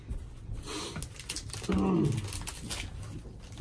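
Dragon Ball Super trading cards being flipped through in the hand, a run of light clicks and card-on-card rustles. A brief vocal sound cuts in once, a little under halfway through.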